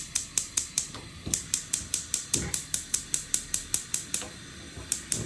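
Gas hob spark igniter clicking rapidly, about six or seven clicks a second, while the control knobs are held in to light the burners one after another. The clicking pauses briefly a little before the end, with a few soft low thuds in between.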